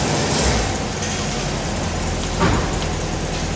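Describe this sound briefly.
Chevrolet Camaro V8 with aftermarket headers idling steadily on a chassis dyno, its exhaust really loud.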